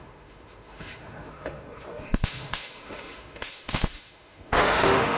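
Firecrackers going off: a run of sharp cracks in the middle, some close together, then a louder bang with a long echoing tail.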